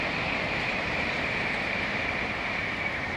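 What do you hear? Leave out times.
A passing train.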